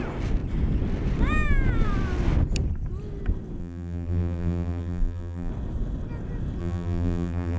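Wind rushing over the microphone of a camera carried on a tandem paraglider in flight, a steady, loud rumble. About one and a half seconds in, the young passenger gives a short high-pitched cry that falls in pitch.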